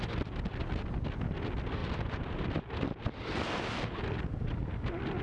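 Heavy wind buffeting the microphone of a motor scooter rider moving along a road, a steady rush of air over low road noise, swelling to a louder, hissier rush about three and a half seconds in.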